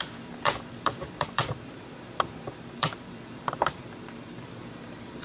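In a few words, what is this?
clicks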